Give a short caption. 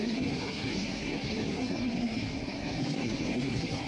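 An express train hauled by an Indian Railways WAP-7 electric locomotive passes at speed.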